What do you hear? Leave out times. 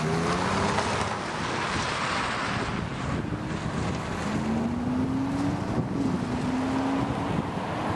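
Mazda CX-5 driving.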